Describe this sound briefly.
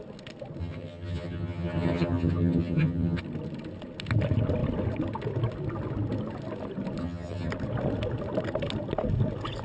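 Scuba diver breathing through a regulator underwater.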